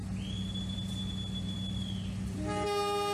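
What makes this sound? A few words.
train horn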